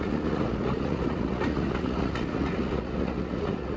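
Railway train running on the track: a steady rumble with wheels clicking over the rail joints.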